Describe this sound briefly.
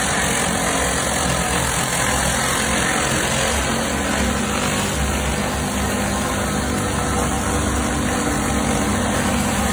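Pressure-washer surface cleaner running over pavers: a steady hiss of high-pressure water jets under the spinning disc, over the constant hum of the pressure washer's engine.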